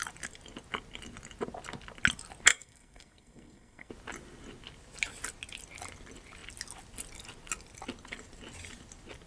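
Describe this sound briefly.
Close-miked chewing of sauce-coated seafood boil meat, with wet mouth and lip smacks and clicks throughout.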